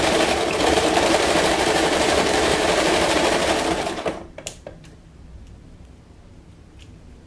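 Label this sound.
sewing machine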